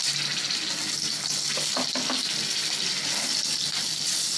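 Stuffed green chillies sizzling in hot oil in a wok while a spatula stirs and turns them: a steady frying hiss with scattered crackles and a few sharper clicks, loudest just at the start.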